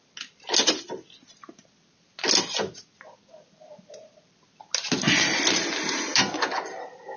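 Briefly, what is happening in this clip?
Irregular sharp metallic clicks and clinks of a hex bit and ratchet working on brake-caliper guide-pin bolts as they are run in and tightened. The clicks come in scattered clusters with short quiet gaps between them.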